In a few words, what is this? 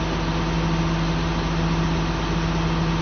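hydraulic crane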